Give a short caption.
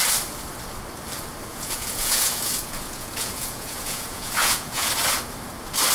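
Dry banana leaves and frond debris crackling and rustling in irregular bursts as they are cut, pulled away and trodden on.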